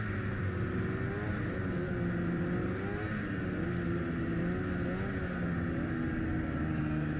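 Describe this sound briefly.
Polaris TX 340 two-stroke snowmobile engine heard from on board.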